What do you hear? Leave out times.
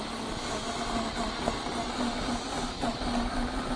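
1/6-scale FMS Jimny LJ1 RC car driving over a dirt trail: its electric motor and gear drivetrain whine steadily, over the noise of its tyres on loose dirt.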